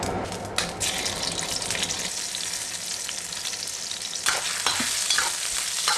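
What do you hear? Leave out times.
Water boiling in a stainless steel pot, with a few sharp metal clinks as beans are blanched with a wire strainer.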